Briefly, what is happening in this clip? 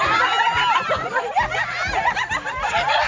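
A crowd of people laughing and calling out all at once, many overlapping voices.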